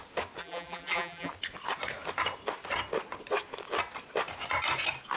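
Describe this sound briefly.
Close-miked eating: noodles slurped from chili sauce and scallop meat chewed, a steady run of wet smacks and sharp clicks.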